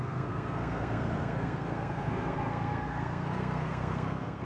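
Motorcycle engine of a moving tuk-tuk running steadily, with the hum of surrounding street traffic.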